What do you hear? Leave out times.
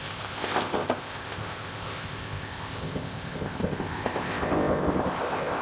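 A car driving over a slushy, snow-covered road, heard from inside the car.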